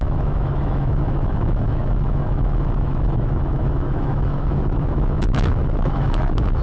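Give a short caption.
Dashcam vehicle noise in two clips.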